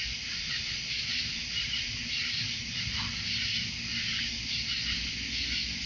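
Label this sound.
raccoon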